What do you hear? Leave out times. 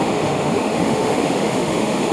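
Mountain torrent rushing steadily over rocks and small cascades of white water.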